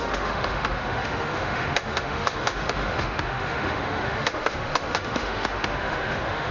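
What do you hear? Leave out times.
A train of 15-inch-gauge miniature railway coaches rolling past: a steady rumble of wheels on rails, broken by rapid, irregular sharp clicks from the wheels running over the track.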